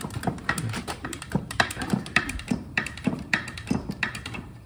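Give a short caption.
Hand-operated hydraulic pump being stroked to build pressure in a 50-ton jack cylinder that is pressing a bearing off an elevator motor rotor shaft.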